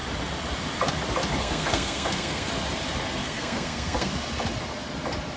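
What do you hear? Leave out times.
ScotRail electric multiple unit passing close by.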